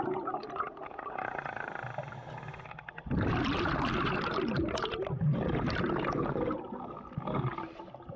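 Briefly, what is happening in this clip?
Scuba diver breathing through a regulator underwater.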